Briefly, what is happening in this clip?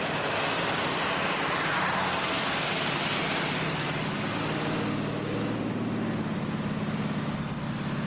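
Cars passing close by on a street, a mix of engine and tyre noise.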